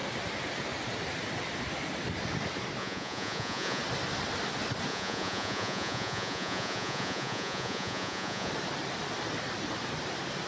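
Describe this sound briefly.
A powerful, hard-flowing waterfall heard close up: a steady, loud rush of falling water.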